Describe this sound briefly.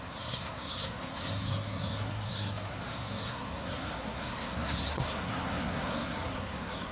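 A dog and puppy playing tug over a plush toy on grass.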